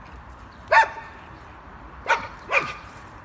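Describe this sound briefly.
A dog barking in short, falling barks, about eight of them at irregular intervals, some in quick pairs.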